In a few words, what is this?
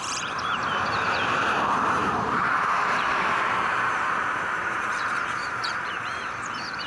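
finch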